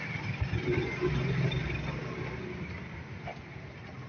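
Motorcycle engines running at low speed, growing quieter over the last couple of seconds.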